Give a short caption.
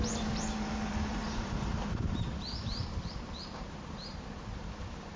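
A small bird calling in two quick runs of high, sweeping chirps, the first a rapid series of about a dozen notes.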